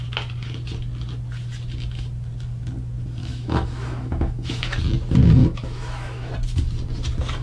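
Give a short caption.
A sheet of paper being folded and creased by hand on a cutting mat: scattered soft rustles and crinkles.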